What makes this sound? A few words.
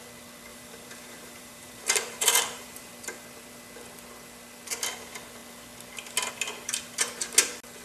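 wiring work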